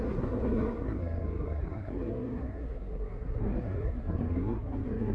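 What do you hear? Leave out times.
Yamaha Ténéré 700's parallel-twin engine under way on a dirt track, its revs rising and falling with the throttle on a twisty climb.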